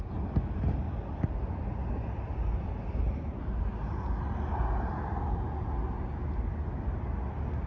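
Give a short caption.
Roadside outdoor noise: a low wind rumble on the microphone.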